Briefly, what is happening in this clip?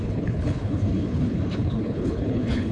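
Heritage passenger train moving along a station platform.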